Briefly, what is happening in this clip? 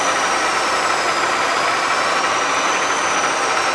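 Heavy shop machinery running with a steady mechanical noise and a faint high whine that slowly rises and falls.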